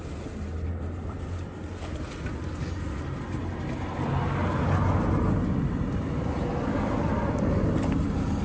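Low, steady vehicle rumble that grows louder about three and a half seconds in.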